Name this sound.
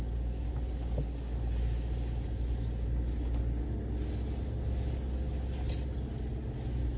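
car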